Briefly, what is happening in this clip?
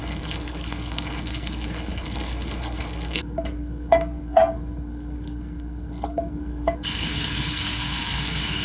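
Kitchen work sounds: scattered light clinks and knocks of utensils and cookware over a faint steady hum, with some dripping or trickling water.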